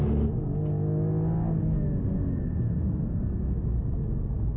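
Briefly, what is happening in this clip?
Porsche 718 Cayman GT4's flat-six engine heard from inside the cabin, revving up hard through the gears with a rising pitch at each pull.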